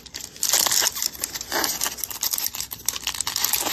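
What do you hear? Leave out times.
Aluminium foil wrapper of a chocolate bar being peeled open and crumpled by hand: crinkling and tearing made of many small crackles.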